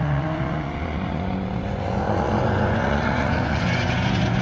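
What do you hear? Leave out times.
Several cars' engines revving hard around a race circuit, the note climbing through each gear and dropping at each shift, with more than one car heard at once.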